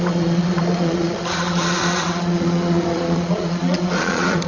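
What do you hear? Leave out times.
A small motor running steadily with a constant low hum throughout, with several short bursts of hiss and faint voices in the background.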